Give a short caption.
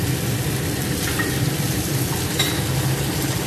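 Tomato-onion masala sizzling in hot oil in a kadhai as boiled water is added a little at a time, while a slotted spatula stirs and scrapes the pan with scattered light clicks.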